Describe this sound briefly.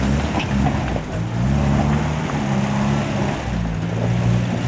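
Land Rover 4x4 engine revving up and down in steps as it drives out of a stream and climbs a rocky track.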